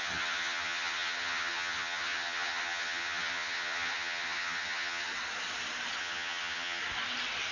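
Potatoes, onions, tomatoes and green chillies sizzling steadily in hot oil in an aluminium wok as they are fried down.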